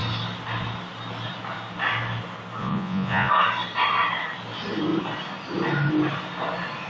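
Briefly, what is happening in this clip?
A man's voice speaking in Taiwanese Hokkien, in bursts with short gaps, on a dull low-quality recording.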